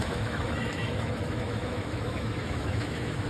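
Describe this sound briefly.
Bara (lentil fritters) deep-frying in a large wok of hot oil: a steady sizzle over a constant low rumble.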